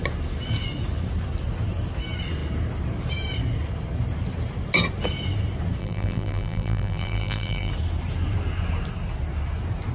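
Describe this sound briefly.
A handful of sharp clicks and clinks of a metal spoon against a glass bowl and the burgers as chopped green chiles are spooned out. Under them, a faint, steady chorus of crickets and other insects chirping.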